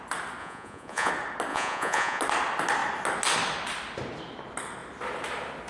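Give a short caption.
Table tennis ball clicking off rackets and the table in fast rallies, with hard forehand smashes.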